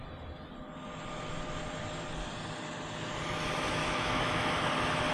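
Farm tractor's diesel engine running with a steady drone and whine over a hiss, growing louder about three and a half seconds in and then holding steady.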